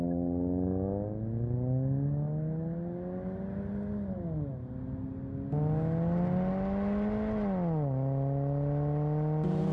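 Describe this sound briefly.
Ford Focus 2.0-litre four-cylinder engine breathing through an aftermarket full exhaust with dual exits and a K&N cone air intake.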